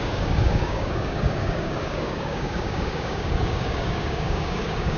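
Wind buffeting the microphone in an uneven low rumble, over a steady rushing hiss of water spilling over a weir.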